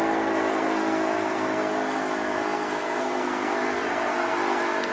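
E57 electromechanical fire siren sounding for the monthly siren test: a steady wail that slowly grows fainter.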